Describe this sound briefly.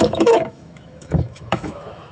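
Padlock and key clicking and rattling against a rusty metal hasp and bolt as the lock is opened and the bolt slid back.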